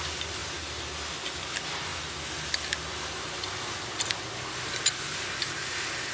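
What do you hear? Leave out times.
Light clicks and clinks of friction and steel clutch plates as they are slid one by one onto the splined hub of a gearbox clutch pack. The clicks come at irregular moments over a steady background hiss.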